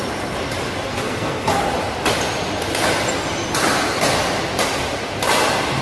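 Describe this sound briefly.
Badminton rackets striking a shuttlecock in a fast rally.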